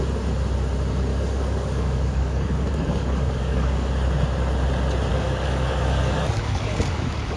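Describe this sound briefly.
Heavy-equipment engine running steadily as a tractor loader clears mud from a road.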